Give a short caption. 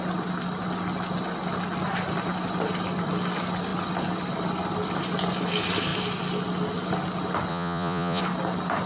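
Tomato sauce with chicken and seafood simmering and bubbling in a wide pan, with a wooden spoon stirring and now and then clicking against the pan. A brief hiss rises a few times and a steady low hum runs underneath.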